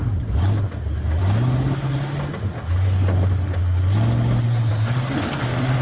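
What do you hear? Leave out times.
1976 Ford Bronco's V8 running under hard driving, revving up and easing off again and again, the pitch climbing and falling back several times, heard from inside the cab.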